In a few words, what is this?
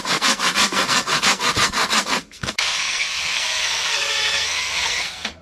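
handsaw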